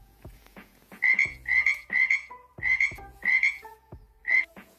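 Frog croaking, six short croaks in an uneven series starting about half a second in.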